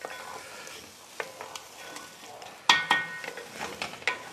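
A spatula stirring a thick chicken korma in a metal pan: scraping and light knocks against the pan, with a louder clank about three seconds in that rings briefly.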